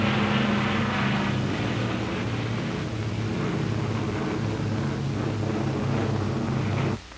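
Piston engines of propeller fighter planes running steadily in flight, a level drone that cuts off suddenly near the end.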